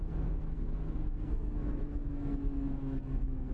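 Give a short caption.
A Lotus Evora GT's supercharged 3.5-litre V6 heard from inside the cabin over steady road and tyre noise.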